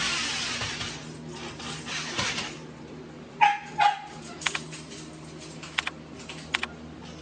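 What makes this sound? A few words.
dog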